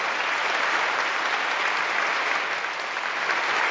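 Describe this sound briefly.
Audience applauding: a dense, steady mass of clapping.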